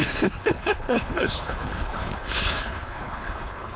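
Steady low rumble of road traffic with one short hiss about two and a half seconds in, like a truck's air brake. A quick run of short voice sounds, like laughter, comes in the first second and a half.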